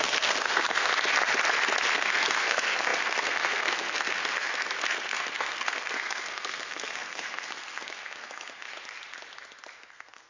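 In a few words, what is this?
applause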